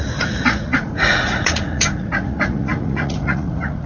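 Ducks quacking in a run of short calls, about three or four a second in the second half.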